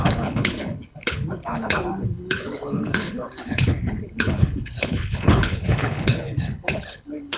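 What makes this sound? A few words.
rocks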